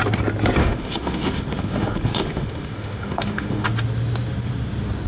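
Scattered plastic clicks and light knocks as a car's windshield washer fluid reservoir and its pump connector and hoses are unclipped and handled, over a steady low hum.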